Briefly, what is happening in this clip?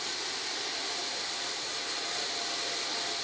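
Behotec J66 model turbojet engine running steadily on a calibration run: a loud, even rushing hiss with a very high whistle over it.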